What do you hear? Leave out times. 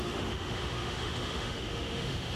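Motorcycle engine under hard throttle at highway speed.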